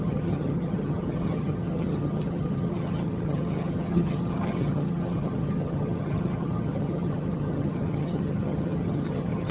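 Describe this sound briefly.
Steady low mechanical hum with a few faint clicks and taps scattered through it, from beef being laid onto sandwich buns.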